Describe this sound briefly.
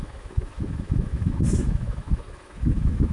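Irregular low rumbling noise.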